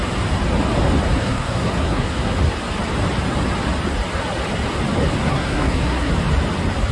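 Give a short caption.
Steady roar of a large waterfall close by: a dense, even rush of falling water that does not change.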